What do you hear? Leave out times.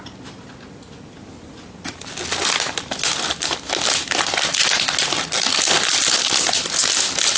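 Crinkly plastic snack wrapper being handled.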